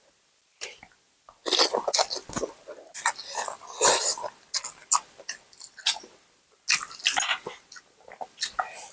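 Mie bakso noodles being slurped and chewed in irregular noisy bursts, with a short pause about half a second in before the slurping starts.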